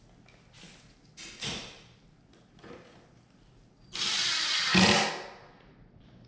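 Cordless drill driving a screw into the particleboard frame of a flat-pack furniture box: one run of about a second and a half starting about three and a half seconds in, loudest just before it stops. A few light knocks of the wooden panels being handled come before it.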